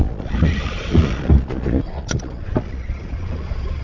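Spinning reel and rod worked against a hooked fish: irregular mechanical clicks and thumps from the reel and handling, over a low rumble, with a brief hiss about half a second in and a sharp click just past two seconds.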